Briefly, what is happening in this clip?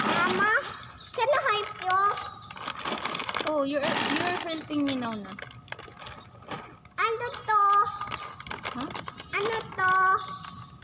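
A young child's high voice calling and babbling in short bursts.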